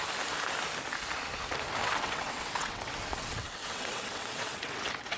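Mountain bike riding down a dirt flow trail: a steady rushing noise of tyres rolling and air moving past, with a few small clicks and rattles from the bike.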